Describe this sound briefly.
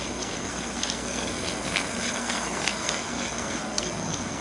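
Motorised plastic toy train running round a plastic track.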